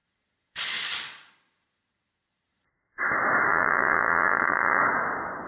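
Compressed air from an air compressor blasts through a pipe to fire a straw: a sharp hiss about a second in that dies away within a second. A second, longer and duller rush of air follows a few seconds later, steady for over two seconds and fading near the end.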